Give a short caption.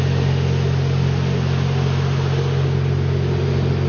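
Twilight Express Mizukaze diesel-electric hybrid train running, heard from its observation deck: a steady low engine drone with rail rumble underneath.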